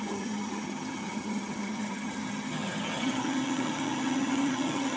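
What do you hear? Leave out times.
Variable-speed countertop blender starting up and running, with liquid churning in the jar.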